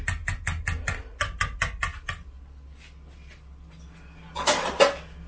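Wire whisk beating a thick lime mousse in a bowl, clicking against the side about five times a second, then stopping after two and a half seconds. A short, louder rustling clatter follows near the end.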